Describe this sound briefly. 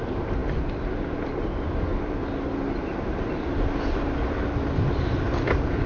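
Varla Eagle One dual-motor electric scooter being ridden: wind buffeting the microphone and steady road rumble.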